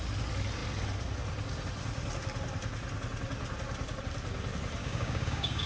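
Yamaha R15 V4's single-cylinder engine running at low revs as the motorcycle rolls slowly, a steady low engine note.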